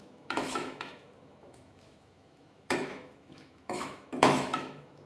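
Metal spoon scraping and knocking against a stainless-steel kadhai while scooping out fried onion and tomato, in several short strokes with pauses between.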